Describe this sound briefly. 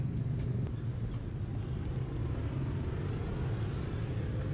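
Small motor vehicle engine running steadily, heard from inside the passenger cab of a motorcycle-sidecar tricycle.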